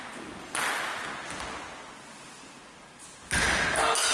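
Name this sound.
table tennis ball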